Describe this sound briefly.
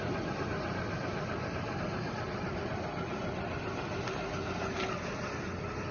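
Scale RC crawler's electric motor and gear train whining faintly and steadily as it crawls over grass, under a constant rushing noise.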